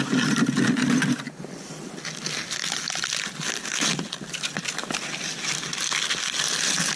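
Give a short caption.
Dry wooden poles being handled and laid onto a pole frame.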